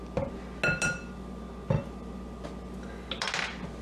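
A measuring spoon clinking against a glass mixing bowl: a few separate light knocks in the first two seconds, one with a brief glassy ring, then a short clatter of several quick clinks near the end.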